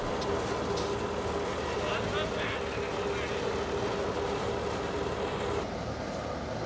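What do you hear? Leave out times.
Tractor-driven wheat thresher running steadily as sheaves are fed in: a dense, continuous machine drone of the threshing drum and belt drive.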